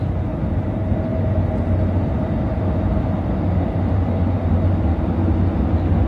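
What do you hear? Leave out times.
A train approaching.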